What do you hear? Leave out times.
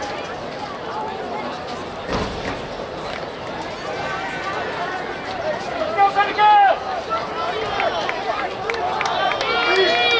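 Football crowd and sideline voices shouting and calling out over each other.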